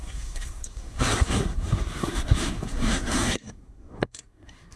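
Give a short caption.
Irregular scraping with sharp clicks and knocks among rocks, coming in uneven spells rather than a steady rhythm.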